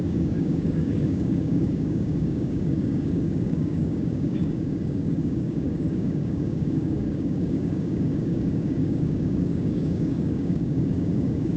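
Steady low rumble of engine and rushing-air noise inside the cabin of a Boeing 737-700 climbing out after takeoff, from its CFM56-7B turbofans.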